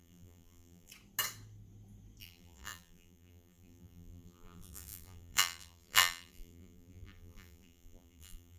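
Metal fork clinking against a plate several times, with sharp, short ringing clicks; the two loudest come close together about five and a half seconds in.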